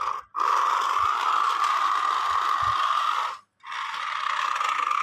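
Small toy remote-control car's electric motor and plastic gears whirring as it drives, in three runs that cut off briefly about half a second in and again about three and a half seconds in.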